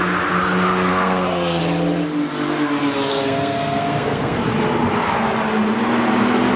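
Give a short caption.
BMW cars driven hard past the microphone one after another, their engines revving: the engine note falls and rises several times as they brake, shift and accelerate.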